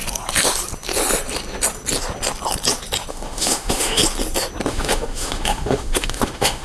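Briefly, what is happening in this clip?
A person biting and chewing crispy golden fried filled cakes close to a clip-on microphone. A continuous run of small sharp crunches and crackles as the crust breaks between the teeth.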